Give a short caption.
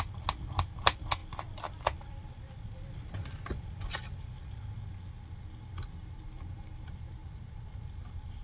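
Light clicks and ticks of small tools on a Samsung Galaxy phone's internal screws and metal plate during disassembly, coming in scattered clusters over a low steady hum.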